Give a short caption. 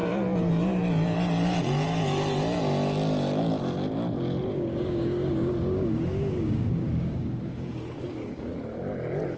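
Racing powerboat engine running at high revs on the course.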